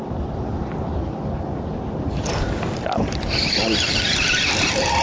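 Spinning fishing reel being cranked to retrieve line: a whirring that starts about two seconds in and grows louder toward the end.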